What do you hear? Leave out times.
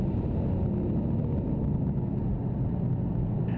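Porsche 911 Turbo (997) twin-turbo flat-six heard from inside the cabin over steady road and tyre noise, its pitch climbing several times as the car accelerates through the gears.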